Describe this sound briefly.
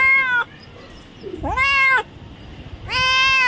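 A cat meowing over and over.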